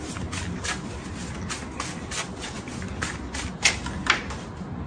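A deck of message cards being shuffled by hand: a run of short, crisp card snaps, several a second, loudest around four seconds in.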